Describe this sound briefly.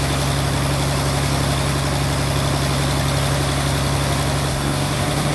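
Engine-driven sawmill band saw running steadily while it cuts lengthwise through a large hardwood slab fed on a carriage.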